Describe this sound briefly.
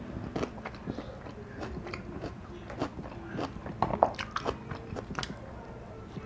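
Mouth sounds of eating a beef shawarma wrap in pita bread: chewing with many small wet clicks and smacks.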